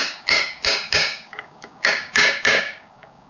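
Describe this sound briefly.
A flat steel hand tool working against a jet ski's mid-shaft support bearing housing.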